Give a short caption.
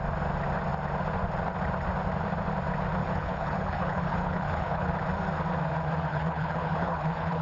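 Blade 350QX quadcopter's brushless motors and propellers buzzing steadily in flight.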